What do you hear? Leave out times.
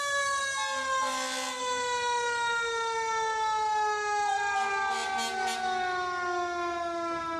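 Fire engine sirens wailing as the trucks drive by. Each siren winds up quickly.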